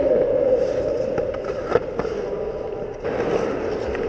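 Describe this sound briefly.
Ice hockey skate blades scraping and carving on the ice around the goal. Sharp clacks of sticks and puck are scattered through it.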